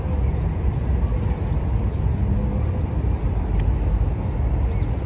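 Outdoor ambience: a steady low rumble, with a few faint bird chirps early on and a single sharp click a little over three seconds in.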